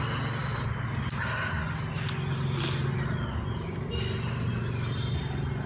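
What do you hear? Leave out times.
Close-up eating sounds of sour lemon slices with spicy chilli salt: several short slurps and sharp breaths through the mouth. There are a few sharp clicks of a metal spoon against the plate, over a steady low hum.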